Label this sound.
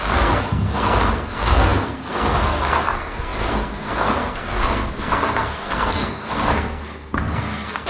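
paint roller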